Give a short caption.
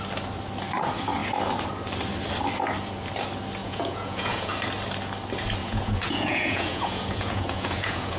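Kitchen knife tapping and scraping on a wooden cutting board as carrots are cut and the slices pushed off into salad bowls: a few scattered light knocks and clicks.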